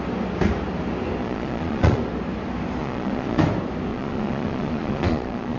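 Padded boxing gloves and focus mitts smacking together in four sharp hits about a second and a half apart, over a steady low hum.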